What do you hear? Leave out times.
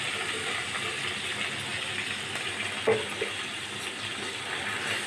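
Soaked, wet rice sizzling in hot ghee in a kadhai as it is stirred with a spatula, a steady frying hiss.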